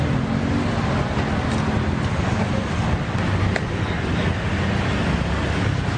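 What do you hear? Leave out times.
Steady street traffic noise from passing vehicles.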